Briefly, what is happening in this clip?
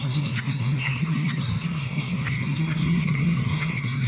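Outdoor ambience at a treetop nest: many small birds chirping and singing in the background over a low rumble.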